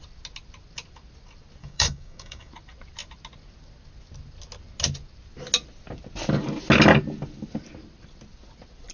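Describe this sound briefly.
Irregular sharp metal clicks and ticks of a screwdriver working the hose clamps on a marine diesel's exhaust hoses, loosening them to free the hoses.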